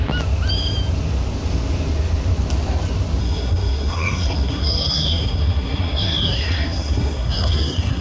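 Young kittens mewing: about six short, high-pitched, arched cries a second or two apart, over a steady low hum. They are crying to be let out of their box.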